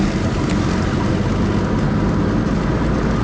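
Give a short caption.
Car driving on city streets, heard from inside the cabin: a steady low engine and road rumble.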